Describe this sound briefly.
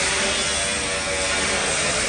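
Construction work on a steel footbridge: a power tool running steadily, with a faint wavering whine over a constant noise.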